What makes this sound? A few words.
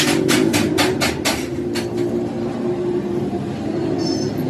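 hammer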